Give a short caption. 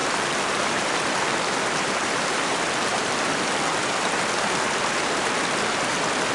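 Lillach creek water rushing steadily over small mossy limestone sinter (tufa) terraces in little cascades.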